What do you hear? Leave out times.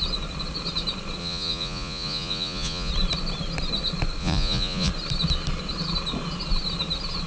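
Outdoor ambience dominated by a steady insect chorus pulsing evenly throughout, with a few short, faint bird chirps and scattered small clicks.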